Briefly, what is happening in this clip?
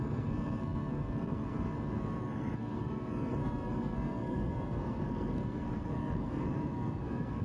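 Airbus A319's jet engines heard from inside the cabin.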